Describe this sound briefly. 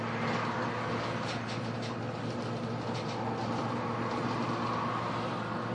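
Cabin noise inside a Solaris Urbino 18 III Hybrid articulated city bus driving along a main road: a steady drivetrain hum with road noise and scattered light interior rattles.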